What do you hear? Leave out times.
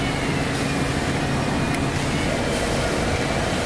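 Enerpac hydraulic torque wrench pump running steadily and loudly.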